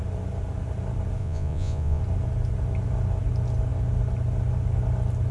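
Steady low hum, with a few faint clicks of a metal spoon against a steel pot.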